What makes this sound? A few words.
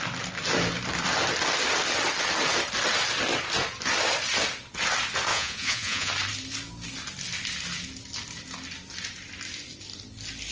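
plastic bag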